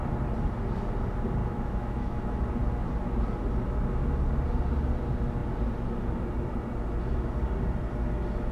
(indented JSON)
{
  "title": "from/behind window, Mladinska, Maribor, Slovenia - at night",
  "date": "2012-10-20 22:53:00",
  "description": "chopper monitoring football match, fans shouts",
  "latitude": "46.56",
  "longitude": "15.65",
  "altitude": "285",
  "timezone": "Europe/Ljubljana"
}